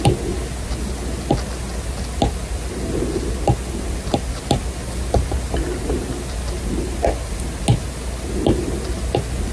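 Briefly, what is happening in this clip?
Stylus tip tapping on an iPad's glass screen.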